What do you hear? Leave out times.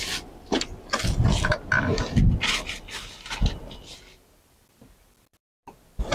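Rubbing, rustling and irregular bumps as a person climbs into the rear seat of a car.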